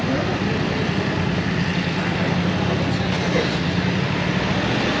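Road traffic alongside a pedestrian walkway: a steady hum of car engines and tyres, fading slightly near the end.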